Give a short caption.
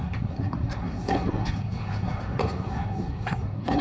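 Tennis rally on a clay court.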